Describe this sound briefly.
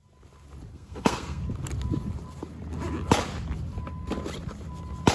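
Single pistol shots from a 9 mm Sig Sauer P365 XL, about thirteen sharp cracks at an uneven pace, with silence between them.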